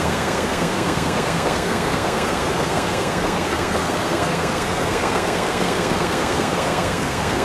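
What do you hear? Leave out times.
Steady, even rushing noise like running water or pink noise, the masking bed of a subliminal audio track.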